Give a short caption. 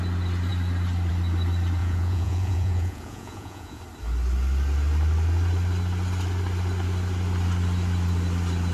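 Komatsu crawler bulldozer's diesel engine running under load as the blade pushes soil and rock, a steady low drone.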